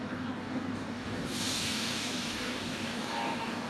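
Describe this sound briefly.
81-717.5/714.5 metro train pulling out of a station.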